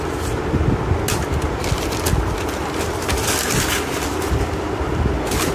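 Tissue paper and a cardboard shoebox rustling and crinkling in short bursts as a shoe is unpacked by hand, over a steady low background hum.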